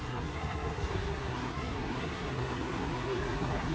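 Steady low rumble of idling bus engines and traffic at a bus loop.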